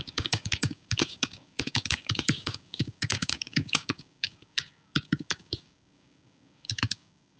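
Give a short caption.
Typing on a computer keyboard.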